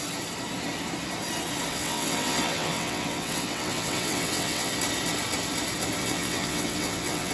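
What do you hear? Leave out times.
Homemade circular-saw sawmill running.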